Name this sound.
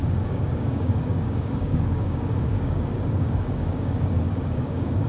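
pickup truck engine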